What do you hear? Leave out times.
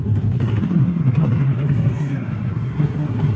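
Engine hum and road noise of a moving road vehicle, heard from inside its cabin, steady throughout.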